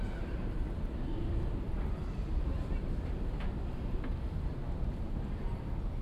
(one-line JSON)
{"title": "yokohama, landmark tower, moving staircase", "date": "2011-06-29 21:32:00", "description": "Automatic repeated voice at the moving steps inside the shopping mall.\ninternational city scapes - topographic field recordings and social ambiences", "latitude": "35.46", "longitude": "139.63", "altitude": "21", "timezone": "Asia/Tokyo"}